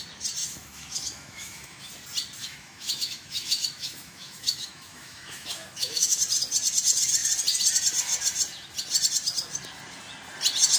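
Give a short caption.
Barn swallows, young and adult, twittering.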